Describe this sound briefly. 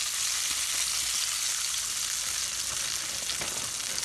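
Seasoned fries dropped into hot oil in a stainless-steel skillet, with a few clicks as the pieces land.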